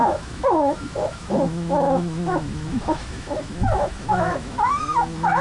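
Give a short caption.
Young puppies whimpering and squeaking.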